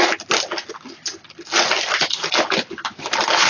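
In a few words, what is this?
foil wrapper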